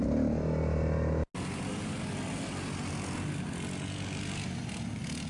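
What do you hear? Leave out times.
ATV engines running and revving, their pitch rising and falling.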